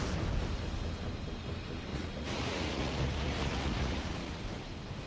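Waves and sea spray breaking over a warship: a continuous rushing hiss over a low rumble, turning brighter and hissier about two seconds in.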